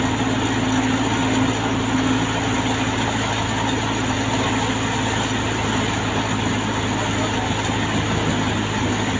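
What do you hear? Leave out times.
Belt-driven wheat thresher running steadily, a constant low mechanical drone over the rushing noise of the machine threshing wheat.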